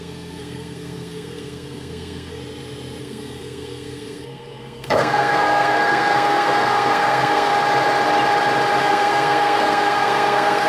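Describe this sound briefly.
Geared-head manual lathe running, drilling into a chucked part. It starts as a quieter steady hum.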